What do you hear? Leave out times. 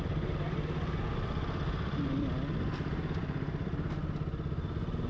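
KTM RC 200's single-cylinder engine running steadily at low revs, a constant low rumble with no revving, as the bike is ridden slowly.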